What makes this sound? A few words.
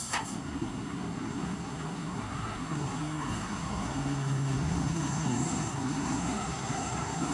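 wheel loader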